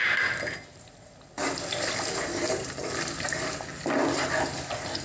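Eggs sizzling in hot oil in a nonstick pan, with a wooden spatula scraping and breaking them up about three and a half seconds in. A short clatter comes at the very start.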